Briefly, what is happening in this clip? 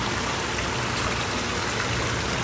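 Small waterfall and shallow stream running over rocks, a steady rush of water.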